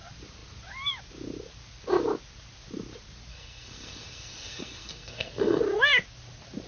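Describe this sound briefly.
A cat mewing.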